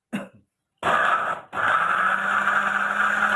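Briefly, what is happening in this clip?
Miyako countertop blender switched on, blending chopped carrots and water into juice.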